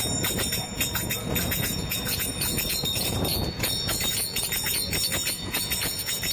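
Small brass hand cymbals (manjira) struck together over and over in a steady rhythm, each clash leaving a bright metallic ringing. The low road rumble of a moving rickshaw runs underneath.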